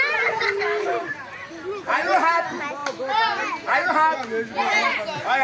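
A group of children shouting and calling out at once while they play, many high voices overlapping.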